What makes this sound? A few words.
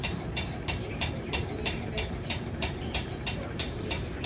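ceiling fan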